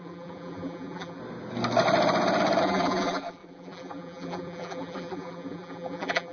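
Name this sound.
sewing machine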